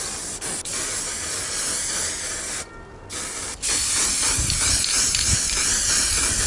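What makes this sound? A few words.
spray can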